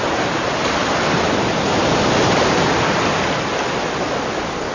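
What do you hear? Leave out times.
Ocean surf breaking on a beach.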